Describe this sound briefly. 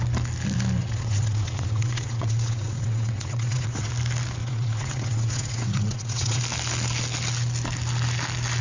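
Plastic shrink wrap being torn and crinkled off a DVD case.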